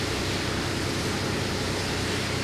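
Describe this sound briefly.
Steady rushing noise with a low hum underneath, holding one level throughout: the running background of the processing room's equipment.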